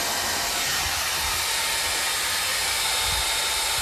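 Handheld hair dryer running steadily, a constant hiss with a faint high whine. It is blowing hot air at a front license plate to soften the double-sided tape holding it to the car's bumper.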